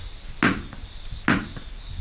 Bounceing Ball
Tennis ball bounce without Tennis racket. Recorded on a Tascam dr-40 Recorder.